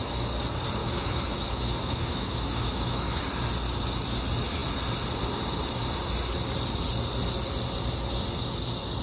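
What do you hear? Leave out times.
Night chorus of crickets chirping: a steady, rapid pulsing trill with a higher continuous buzz above it, over a low steady hum.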